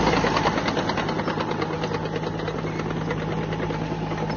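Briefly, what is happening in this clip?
Same Krypton 115M tractor's diesel engine running steadily under load as it pulls an eight-disc plough through the soil, with a dense, fast clatter throughout.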